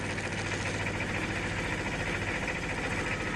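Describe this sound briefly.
Tractor engine running steadily, its tone shifting a few times.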